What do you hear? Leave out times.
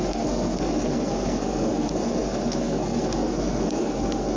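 Steady cabin noise of a jet airliner in flight: the drone of the engines and rushing airflow heard inside the fuselage, with faint ticks scattered over it at uneven intervals.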